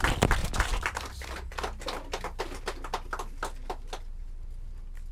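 A small group clapping in applause. The clapping is loudest at first, thins out, and stops about three and a half seconds in.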